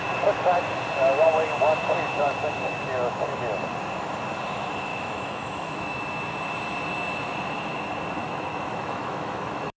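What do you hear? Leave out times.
Turbofan engines of a Fuji Dream Airlines Embraer regional jet whining steadily at taxi power.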